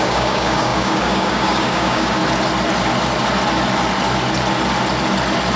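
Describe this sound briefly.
Running aquarium equipment: a steady wash of water noise with a low hum that pulses evenly and quickly throughout.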